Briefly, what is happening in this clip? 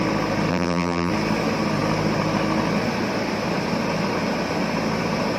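JCB 3DX backhoe loader's diesel engine running steadily while the rear backhoe digs into the hillside.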